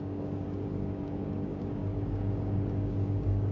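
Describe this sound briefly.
Electric air fryer running: its fan and heater give a steady, even hum.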